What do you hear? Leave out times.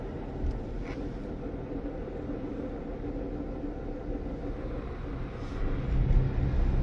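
Car driving, heard from inside the cabin: a steady low engine and tyre rumble.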